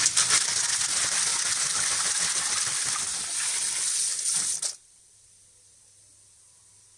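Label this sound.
water tap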